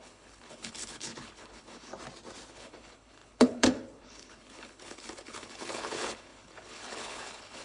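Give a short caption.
Hands mixing kimchi seasoning (red pepper flakes, julienned radish and paste) in a stainless steel pot.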